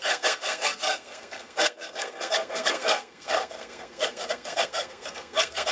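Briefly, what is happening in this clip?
Rust being scrubbed by hand off the corroded top of a sheet-metal electrical box with a hand-held abrasive, in rapid back-and-forth strokes. The scrubbing comes in several long runs broken by short pauses.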